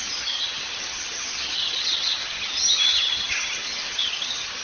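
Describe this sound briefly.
Birds chirping and calling in quick clusters of short, high-pitched notes over a steady background hum.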